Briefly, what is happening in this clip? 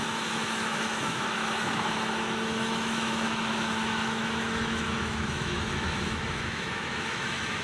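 Claas Lexion 600 Terra Trac combine harvester running steadily as it harvests oilseed rape: a dense, loud machine roar with a few steady whining tones.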